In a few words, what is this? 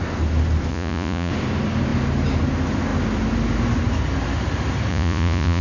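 bus engine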